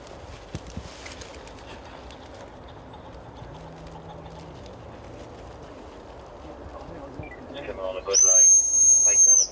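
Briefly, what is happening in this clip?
A gundog whistle blown in three steady, high-pitched blasts, the handler's whistle commands to a Labrador retriever hunting out in the field.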